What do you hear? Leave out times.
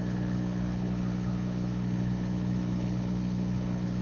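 Generator running with a steady, machine-like hum made of several level tones.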